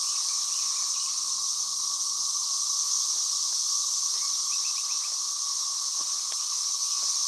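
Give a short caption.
Loud chorus of many cicadas droning steadily without a break.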